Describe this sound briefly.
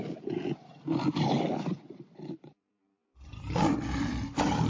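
Lion roaring.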